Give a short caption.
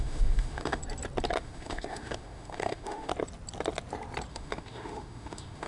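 A Doberman gnawing on a frozen raw pig's foot: irregular crunches and clicks of teeth on frozen meat and bone.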